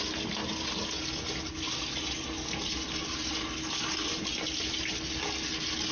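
Water running from a hose and splashing onto a load of makeup brushes in a portable washing machine's plastic tub, steady throughout, with a faint steady hum underneath.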